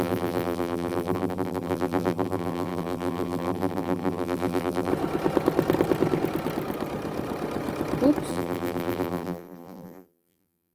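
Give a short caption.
Bernina sewing machine stitching at speed during free-motion quilting, a fast, even needle rhythm.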